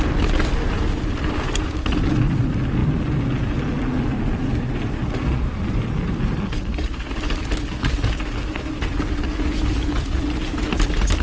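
Mountain bike rolling fast down a dirt forest trail. There is a continuous low rumble of tyres and air on the camera, with frequent short rattles and clicks from the bike over the rough ground.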